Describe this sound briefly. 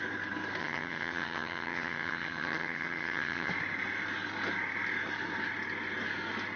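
OO gauge model train running along the track.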